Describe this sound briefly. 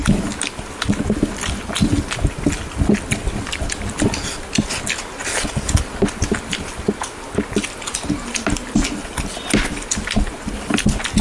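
Close-miked chewing and lip-smacking of two people eating rice and chicken curry by hand, with many irregular wet clicks and smacks, and fingers mixing the rice on their plates.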